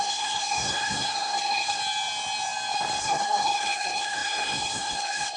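Steam locomotive whistle blowing one long, steady note over hissing steam as the locomotives pass; the whistle cuts off suddenly near the end.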